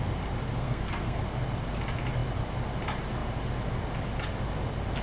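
Scattered short clicks from operating a computer running scanning software, irregularly spaced about once a second, a little stronger near the end, over a steady low hum.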